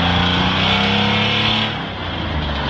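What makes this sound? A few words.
diesel engine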